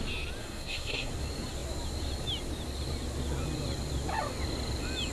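Evening countryside ambience: a steady high-pitched insect trill, with birds giving short chirps and whistles now and then over a low rumble.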